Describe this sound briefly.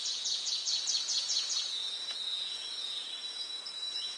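Tropical rainforest ambience dominated by insects: a steady high insect whine.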